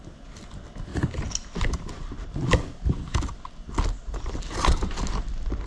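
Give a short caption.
Handling noise on an action camera's own microphone: irregular knocks, bumps and scuffs as the camera is moved about and rubbed against things, over a low rumble.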